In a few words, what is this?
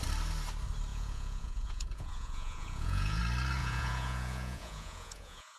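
car engine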